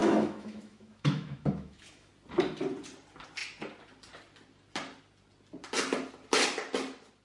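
Hard clear plastic storage bins knocking and scraping against a cabinet shelf as they are handled and set in place: a series of separate clatters. Near the end comes crinkly rustling as a card label is pulled off a bin.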